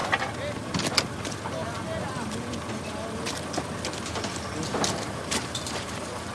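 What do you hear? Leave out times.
Outdoor noise with faint murmured voices and scattered clicks and knocks. After a cut, a quieter woodland hush with a run of small high bird chirps and one short burst of noise.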